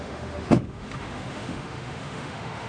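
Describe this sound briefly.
Steady traffic noise on a wet road.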